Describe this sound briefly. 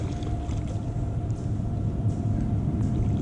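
Steady low rumble of creek water and wind on the camera microphone, with several brief splashes from a hooked steelhead thrashing at the surface.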